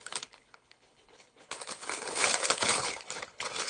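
Gift wrapping paper, tissue paper and a plastic bag crinkling and tearing as a present is unwrapped by hand. The rustling is light at first and turns loud and dense after about a second and a half.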